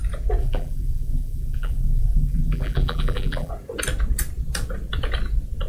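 Computer keyboard typing: irregular clusters of keystrokes, coming faster and denser in the second half.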